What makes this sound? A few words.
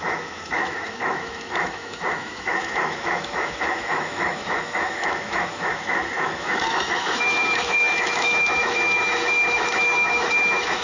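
model locomotive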